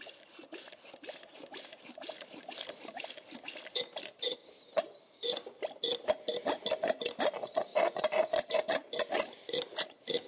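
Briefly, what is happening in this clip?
Brake fluid and air squirting and gurgling through a clear bleed tube into a plastic cup as a Girling brake master cylinder is pumped by hand on the bench.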